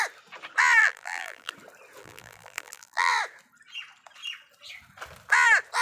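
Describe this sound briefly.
A flock of house crows cawing while feeding.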